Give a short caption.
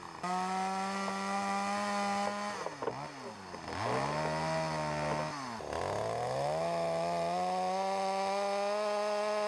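Stihl two-stroke chainsaw running and cutting through a log.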